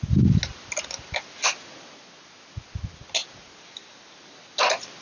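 Light, scattered clicks and taps of fingers and fingernails on the plastic housing of a mini sewing machine as a sticker is picked at and peeled off by the battery compartment. There is a soft thump about half a second in and a sharper click near the end.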